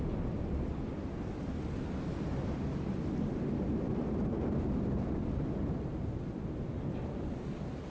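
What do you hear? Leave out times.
Ocean waves washing.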